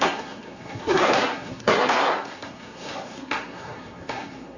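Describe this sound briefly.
Irregular knocks, clatter and rustling from a person moving about close by.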